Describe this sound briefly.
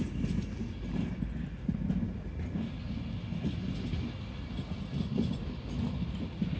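Passenger train coaches running past at a station platform: a steady rumble of wheels on the rails with repeated clicks over the rail joints, growing louder through the pass.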